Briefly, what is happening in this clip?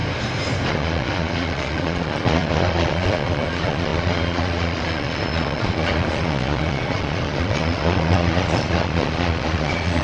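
KiwiRail train passing close by.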